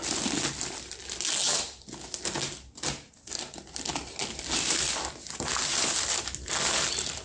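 Clear plastic sleeve crinkling and rustling as a rolled diamond-painting canvas is handled and slid out of it, in irregular bursts with the loudest about one and a half seconds in.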